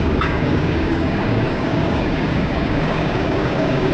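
Steady roar of lit gas wok burners and a kitchen exhaust hood, with a single short click about half a second in.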